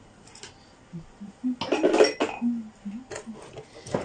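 Dishes and cutlery clattering at a kitchen counter: a loud burst of clatter about two seconds in, then a few separate sharp clinks near the end.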